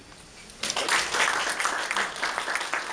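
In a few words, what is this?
applause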